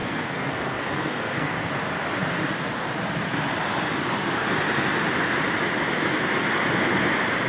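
Steady rush of a waterfall pouring off a rock ledge into a pool, a little louder from about halfway through.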